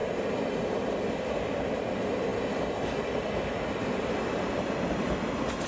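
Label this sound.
steam train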